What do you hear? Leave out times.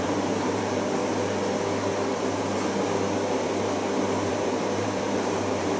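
Primus FX105 commercial washing machine running in its final rinse: a steady machine hum as the drum turns a wet duvet.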